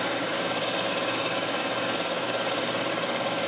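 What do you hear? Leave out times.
Manual engine lathe taking a turning cut with a CNMG insert tool on a snowmobile shock shaft, about 25 thousandths per side, the carriage fed by hand. The cut makes a steady cutting noise with a held tone.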